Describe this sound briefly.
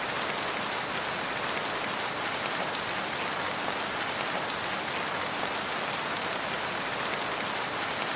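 Steady rain falling, an even hiss of drops with no let-up and no thunder.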